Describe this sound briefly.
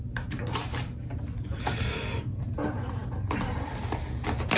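A small cardboard box being handled and opened by hand: light scraping and rustling of cardboard and packaging.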